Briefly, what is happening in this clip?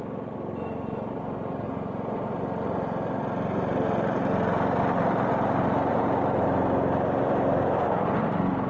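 Wolf QF petrol push lawn mower engine running and cutting grass.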